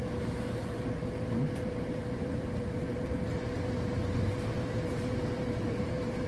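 Countertop air fryer running: a steady hum with the whir of its fan.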